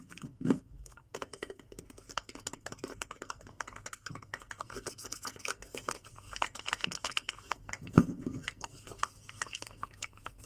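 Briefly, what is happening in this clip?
Fingers tapping, squeezing and scratching small white plastic portion cups, a string of irregular light clicks and crackles.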